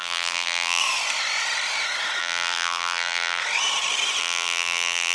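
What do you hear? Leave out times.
Toy-grade Grave Digger Trax RC tracked truck's electric drive motors and gears whining at full throttle, with the pitch wavering as the tracks slip on the sandy ramp.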